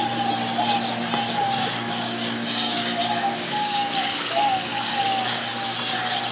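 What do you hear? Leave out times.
Many aviary birds calling together: dense high chirping and chattering over a string of short, repeated lower whistled notes. A steady low hum runs underneath.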